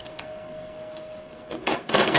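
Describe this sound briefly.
Handling noises: scattered small clicks and taps.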